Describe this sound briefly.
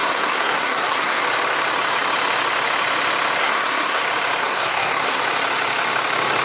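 Diesel engine of a 2002 Sterling LT8500 garbage truck idling steadily, heard close up in the open engine compartment.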